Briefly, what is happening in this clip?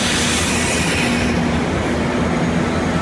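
Orange electric commuter train on the JR Osaka Loop Line pulling into the platform: a motor whine falls steadily in pitch as it slows, over a loud rumble of wheels on rail.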